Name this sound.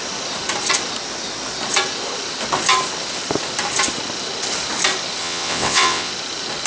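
fan blade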